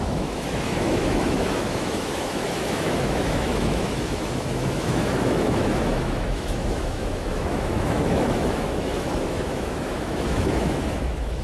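Heavy ocean surf: large waves breaking and crashing, with wind, a continuous rushing that swells and eases every few seconds.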